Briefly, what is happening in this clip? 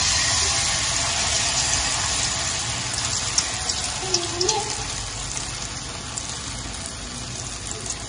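Bakwan (vegetable fritter) batter deep-frying in hot oil in a wok: a loud sizzle that starts suddenly as the batter goes in.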